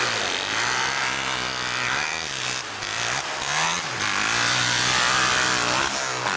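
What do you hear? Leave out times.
Pro hillclimb motorcycle's nitro-and-alcohol-fuelled engine running flat out up a steep dirt hill, its pitch rising and falling again and again as the throttle is worked.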